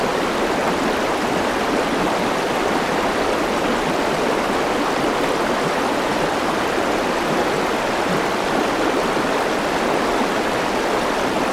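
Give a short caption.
Shallow mountain stream rushing steadily over rocks and gravel.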